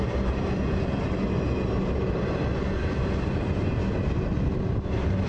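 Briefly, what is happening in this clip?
Double-stack intermodal well cars rolling past: a steady rumble of steel wheels on rail, with a few clicks over the rail joints.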